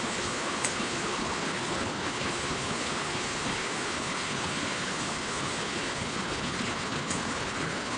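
Steady rain falling, an even hiss with a few sharp ticks of single drops now and then.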